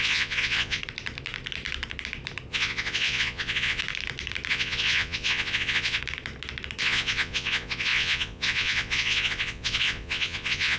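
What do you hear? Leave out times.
Fast typing on a KBDFans Tofu65 2.0 SE custom mechanical keyboard with an FR4 plate and PBT Cherry-profile keycaps: a dense run of keystroke clacks with brief breaks. It starts on stock Gateron Oil King switches with all foams installed.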